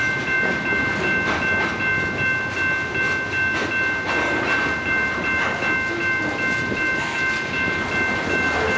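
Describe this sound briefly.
BNSF freight train's covered hopper cars and gondolas rolling past, a steady rumble with irregular clicks of wheels over the rail joints. A steady high-pitched whine of a few tones is held throughout.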